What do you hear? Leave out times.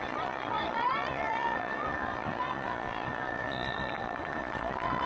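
Scattered shouts and calls from lacrosse players and sideline spectators, distant and outdoors.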